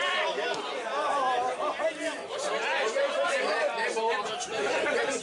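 Several people talking over one another close to the microphone: spectators' chatter beside the pitch.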